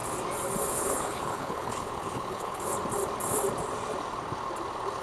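Distant train, out of sight: steady rail noise with a faint steady tone, and short bursts of high hissing about a second in, in the middle and near the end.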